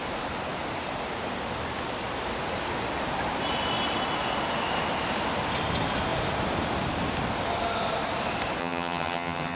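Steady outdoor city noise: a low rumble of road traffic.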